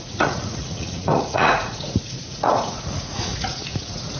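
Trout fillets frying skin-side down in hot oil in a pan: a steady sizzle, with a few short, louder bursts in the first three seconds.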